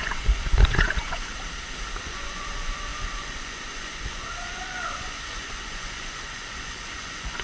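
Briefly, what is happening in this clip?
Small waterfall pouring into a canyon pool: a steady rush of water.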